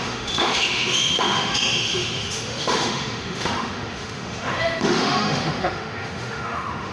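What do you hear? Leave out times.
Tennis ball being struck by racquets and bouncing on the court during a doubles rally.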